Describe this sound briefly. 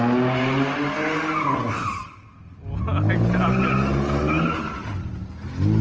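Mercedes-Benz CLS engine revving hard while its tyres squeal and skid as the car slides in circles. Two long spells.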